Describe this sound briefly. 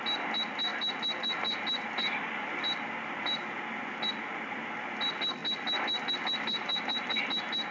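Galaxy DX2527 radio giving short high key beeps, one per step, as its frequency is stepped upward.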